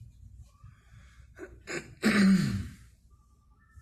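A person sneezing: two quick catches of breath, then one loud sneeze with a falling voice about two seconds in.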